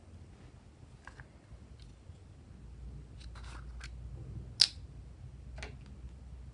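Small plastic pot being handled with a few light clicks, then its snap lid pops open with one sharp click about four and a half seconds in.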